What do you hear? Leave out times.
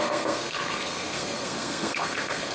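A paintbrush clinking against a water jar as it is rinsed.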